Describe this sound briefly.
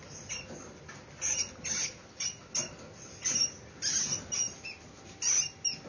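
Rapid, irregular, short high-pitched squeaks and chirps from a budgie and a mouse fighting in a wire cage.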